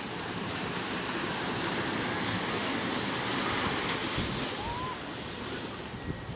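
Surf breaking on a rocky shore, a rushing wash of water that swells to its loudest about three to four seconds in as a wave crashes, with wind on the microphone.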